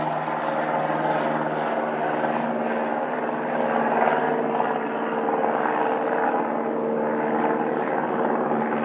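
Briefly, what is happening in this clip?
Cessna 172S Skyhawk SP's four-cylinder piston engine and propeller running.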